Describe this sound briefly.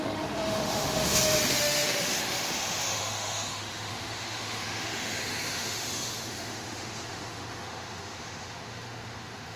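Scania V8 truck engine with an open, unsilenced exhaust, giving a steady low rumble as it pulls a loaded low-loader at low speed.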